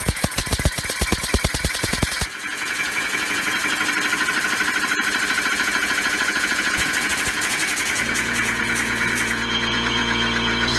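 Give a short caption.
Homemade compressed-air engine test-running with its oval ring rotor: a loud hiss of air.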